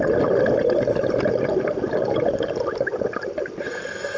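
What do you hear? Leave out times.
Scuba diver breathing through a regulator underwater: a short hiss on each inhale.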